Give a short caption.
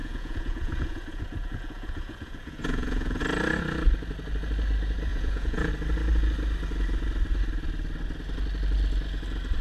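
Dirt bike engine revving up and down while being ridden.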